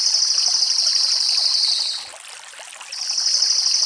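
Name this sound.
crested jay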